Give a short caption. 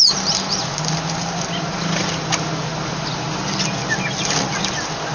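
Small bubbling garden fountain with a steady low pump hum and faint water splashes and drips.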